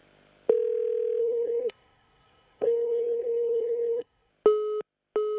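Telephone call tones: two long ringback beeps of about a second each, then near the end the line switches to quick short busy beeps, so the call goes unanswered and is cut off.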